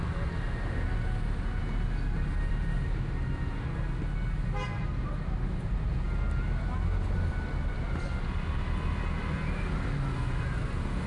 內湖區湖濱里, Taipei City - Sitting in the park
Sitting in the park, Traffic Sound, Construction noise
Binaural recordings